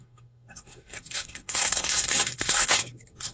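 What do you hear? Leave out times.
Light clicks and taps of small hardware being handled.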